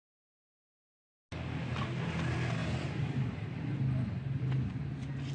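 Silence for about a second and a half, then a Mitsubishi Colt T120SS pickup's engine running steadily at idle, with a few light clicks over it.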